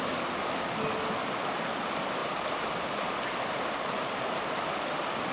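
Steady rushing of a shallow whitewater rapid pouring over rocks.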